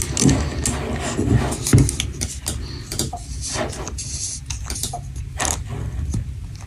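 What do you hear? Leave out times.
Small screwdriver working a tiny screw on a Zero Tolerance 0562 folding knife's pocket clip, with light clicks and taps of the driver bit and the knife being handled.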